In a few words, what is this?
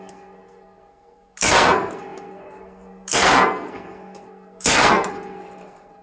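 submachine gun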